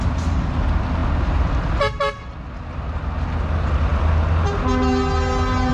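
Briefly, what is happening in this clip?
Diesel engines of a heavy lorry and a procession of farm tractors running as they drive past.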